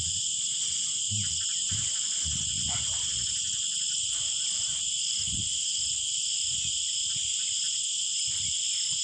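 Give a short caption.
Steady, high-pitched chorus of insects such as crickets, with irregular low bumps and rumbles beneath it.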